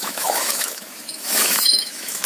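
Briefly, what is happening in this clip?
Water sloshing and streaming off a mesh keep net full of fish as it is hauled out of the water.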